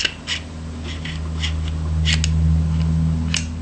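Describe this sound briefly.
Small metallic clicks of LEP cartridges being pushed into the swung-out cylinder of an ME Bull-Barrel air revolver.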